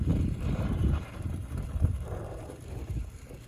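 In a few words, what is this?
wind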